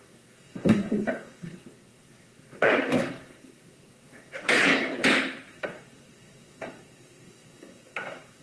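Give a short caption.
Irregular knocks and clattering bumps in small clusters.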